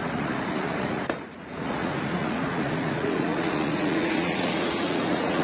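Steady rushing roar of a formation of Pakistan Air Force jets flying overhead, with a click and a brief drop in level about a second in.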